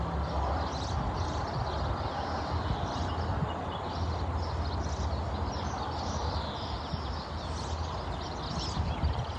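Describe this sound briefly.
Hoofbeats of a black pony trotting under a rider on a soft sand-and-grass arena surface, in an irregular stream of dull beats.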